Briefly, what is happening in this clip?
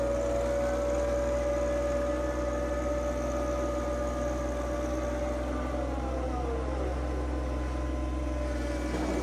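Tractor engine running steadily under a steady whine.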